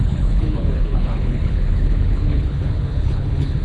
Jincheng Township - in front of the temple
in front of the temple